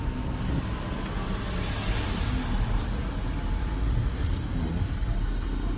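A car moving slowly, heard from inside the cabin: a steady low engine and road rumble, with a swell of tyre hiss about one and a half to two and a half seconds in.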